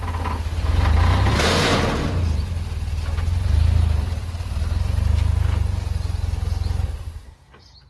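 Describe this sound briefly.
Toyota rock crawler's engine running with a low, steady drone under load as the rig crawls up the ramps onto a trailer, with several sharp clunks along the way.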